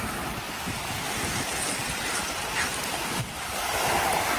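Surf washing onto a sandy beach with wind buffeting the microphone, a steady rushing noise that swells near the end.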